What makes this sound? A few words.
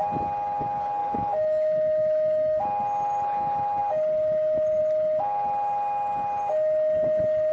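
siren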